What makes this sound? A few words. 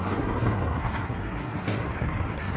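car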